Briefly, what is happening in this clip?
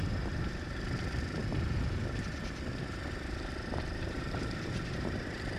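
Nitro Sky 125cc pit bike's single-cylinder engine running steadily under way, heard from the rider's helmet camera, with a heavy rumble of wind on the microphone.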